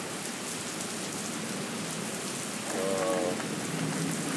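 Heavy thunderstorm rain pouring down in the wind, a loud, steady hiss of rain splashing on surfaces.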